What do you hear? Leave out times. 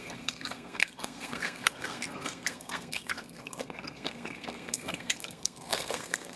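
Close-miked eating of crispy fried chicken: irregular crunching bites and chewing of the fried batter crust.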